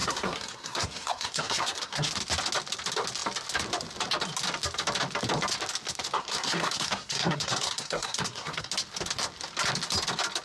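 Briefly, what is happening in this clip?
Large hail pelting a Subaru Crosstrek's roof and windshield, heard from inside the cabin: a dense, unbroken clatter of hard impacts mixed with pouring rain.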